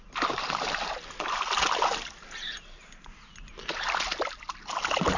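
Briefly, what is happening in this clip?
A hooked bass splashing and thrashing at the surface beside a kayak as it is brought in and grabbed by hand.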